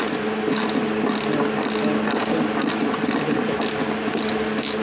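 Socket ratchet wrench clicking as it turns a tail light mounting nut inside a car's trunk, a run of clicks about two a second. A steady hum runs underneath.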